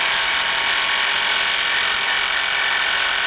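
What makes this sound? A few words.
jigsaw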